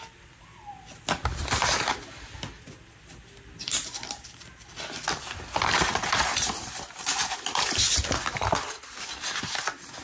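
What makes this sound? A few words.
paper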